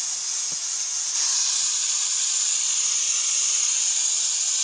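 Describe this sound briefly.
Light scattered clicks and taps of metal being handled at the vise.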